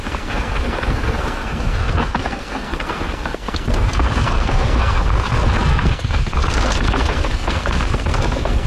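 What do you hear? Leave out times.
Mountain bike riding fast down a rough trail: wind buffets the camera microphone with a low rumble, mixed with tyre noise and scattered knocks from the bike over the ground.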